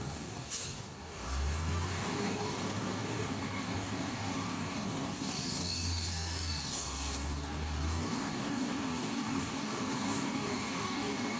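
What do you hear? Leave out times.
Hidromek motor grader's diesel engine running steadily as the machine grades a muddy dirt road.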